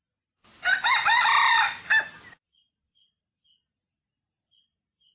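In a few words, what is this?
junglefowl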